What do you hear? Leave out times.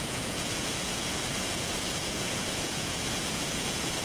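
Flash-flood water pouring over a dam spillway and crashing into churning whitewater below: a loud, steady rush of water.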